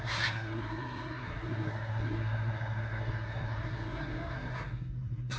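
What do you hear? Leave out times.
Electric wing-flap motor of a high-wing light aircraft running with a steady hum as the flaps extend.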